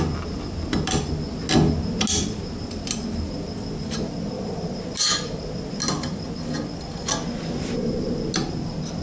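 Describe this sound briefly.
Small sharp metal clicks and taps as the steel cutting lever, its wire spring and the pivot bolt and nut are fitted onto the cast-iron body of a hand tile cutter: about a dozen separate clicks.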